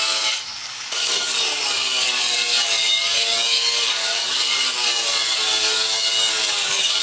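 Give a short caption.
Angle grinder with a cutoff wheel cutting through the rusted steel of a Craftsman riding-mower deck. It makes a loud, harsh screech whose pitch wavers as the wheel bites.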